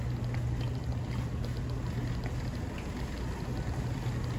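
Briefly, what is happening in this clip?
Steady low hum and rumble of a vehicle travelling, even in level throughout, with a few faint ticks over it.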